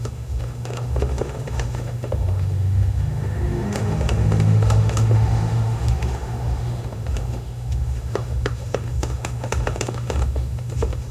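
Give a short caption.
A metal spoon clicking and scraping against a small plastic tub as white glue and food colouring are stirred for slime, with plastic crinkling at times, over a steady low hum.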